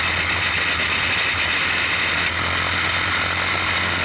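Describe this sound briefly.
Onboard sound of a caged racing kart's small engine running hard at speed during a race, a steady, loud drone.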